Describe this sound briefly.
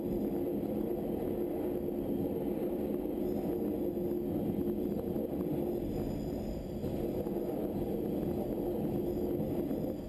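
Wellington suburban electric multiple unit running at speed, heard from the cab.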